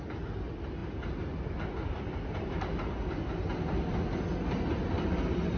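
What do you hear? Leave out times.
R142A subway train coming in on an elevated steel structure.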